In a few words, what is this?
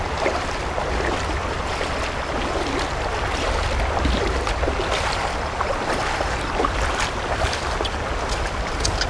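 stream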